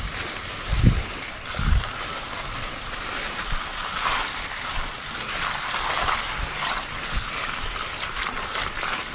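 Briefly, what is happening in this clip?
Mountain bike riding over a wet, grassy mud track: a steady rush of tyres through grass and mud, with scattered knocks from bumps and wind on the microphone.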